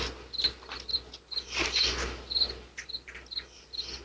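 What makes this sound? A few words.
cricket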